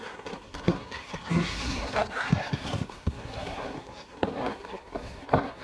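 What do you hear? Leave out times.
Footsteps on a hard tiled floor, with irregular sharp knocks and clicks.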